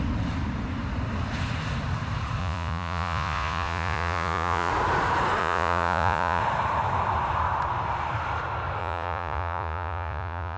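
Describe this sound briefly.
Boeing 737 airliner landing and rolling out on the runway.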